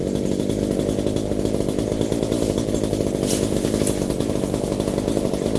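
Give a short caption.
Small two-stroke gas chainsaw running at a steady speed, without revving.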